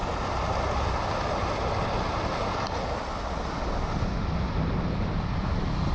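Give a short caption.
Small fishing boat's outboard motor running steadily at speed, with the rush of wind and water over the hull.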